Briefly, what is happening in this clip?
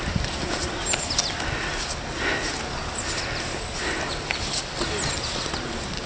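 Footsteps walking on a paved path: scattered light knocks over a steady outdoor background hiss, with a few faint high chirps.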